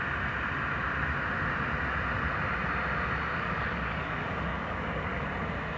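Boeing 737-800's CFM56-7B turbofan engines running steadily at taxi power: an even rushing noise with a low rumble beneath.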